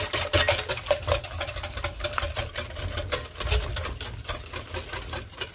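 Hand wire whisk beating a runny yogurt, egg and baking-soda batter in a glass bowl: fast, rhythmic clicking of the wires against the glass.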